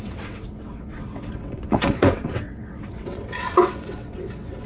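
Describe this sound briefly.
Kitchen clatter of utensils and dishes knocking against a cooking pot as dried chilies and other ingredients go in.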